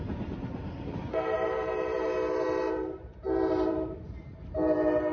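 Freight train rolling past with a steady rumble. Then, about a second in, a diesel locomotive's multi-note air horn sounds three blasts: a long one, a short one, and a third long one that is still going at the end.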